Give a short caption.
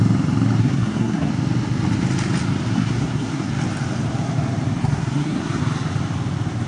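Steady low rumble of outdoor background noise.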